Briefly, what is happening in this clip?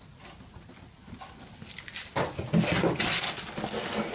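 Plastic parts bags crinkling and rustling as they are picked through in a cardboard box, with a few sharp knocks.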